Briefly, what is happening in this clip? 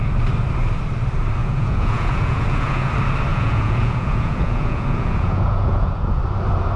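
Bus engine running and road noise heard from inside the moving bus.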